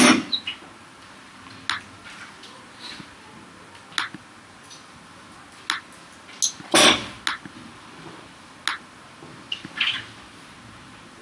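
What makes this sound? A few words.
computer mouse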